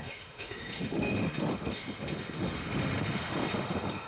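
A car driving slowly past at close range, its engine and tyre noise growing louder about a second in.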